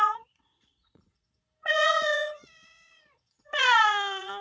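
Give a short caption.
A stray kitten meowing.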